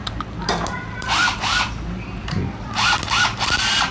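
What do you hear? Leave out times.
Meteor DF2000 spinning fishing reel being handled: quick clicks and rattling of its rotor and gearing in several short spells, with short rise-and-fall squeaks.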